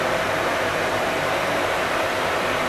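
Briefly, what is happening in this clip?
Vacuum cleaner running steadily: an even rush of air with a faint steady whine under it.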